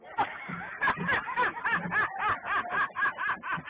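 High-pitched laughter: a quick, even run of about five short bursts a second, starting just after a brief silence.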